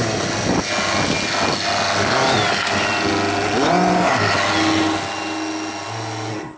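Nissan GU Patrol engine running as the four-wheel drive is driven out of the carport and down the driveway, its note rising and falling. It cuts off suddenly just before the end.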